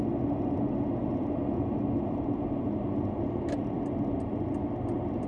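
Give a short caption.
Steady road noise inside a car cruising at expressway speed: a low rumble of tyres on asphalt and the running engine, with a few faint clicks.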